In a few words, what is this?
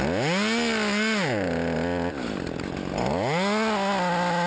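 chainsaw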